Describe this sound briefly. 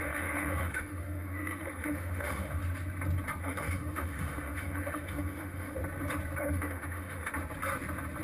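Crab fishing boat's engine running steadily, with the noise of the deck and water around it and occasional knocks.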